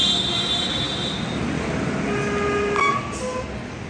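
Outdoor background noise with a high-pitched squeal in the first second or so, then a short horn-like tone lasting about a second, cut by a sharp click near the three-second mark.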